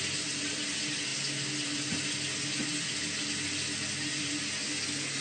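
Water running steadily from a tap into a sink, as for washing hands.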